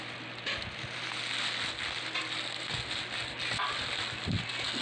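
Plastic packaging and bubble wrap crinkling and rustling as hands handle and pull at it, with a couple of soft thumps near the end.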